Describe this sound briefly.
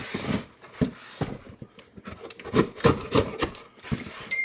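A cardboard shipping box being handled and worked open: irregular scraping, rustling and knocks of cardboard and packing tape.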